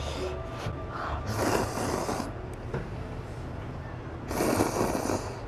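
A person slurping instant ramyeon noodles off chopsticks, two long noisy slurps about three seconds apart.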